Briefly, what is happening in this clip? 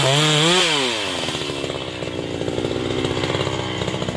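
Husqvarna 440 two-stroke chainsaw idling with several quick throttle blips.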